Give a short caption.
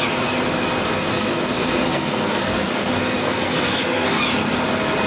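Steady machine hiss and hum of a robot-tended CNC milling cell, with thin whining tones from the Yaskawa robot arm's drives that start and stop as the arm moves.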